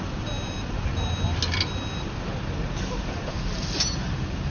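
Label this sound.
tow truck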